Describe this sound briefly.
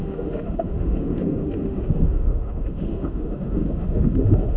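Muffled underwater sound picked up by a GoPro Hero6 held beneath the surface: a low, uneven rumble and sloshing of water moving around the camera, swelling and fading, with a few small clicks.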